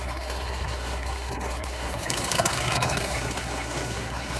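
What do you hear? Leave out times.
Nashorn tank destroyer's engine running steadily at low revs as the vehicle crawls forward on its tracks.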